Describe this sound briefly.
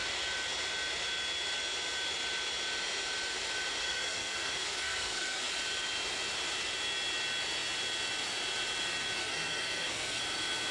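Boeing 727-200's three Pratt & Whitney JT8D turbofans running.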